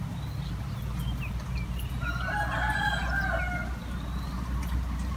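A rooster crows once, starting about one and a half seconds in and lasting about two seconds, over a steady low rumble.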